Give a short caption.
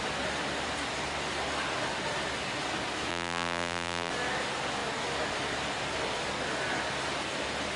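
Steady rushing noise of fans running in a gym, even and unbroken, with faint voices in the background.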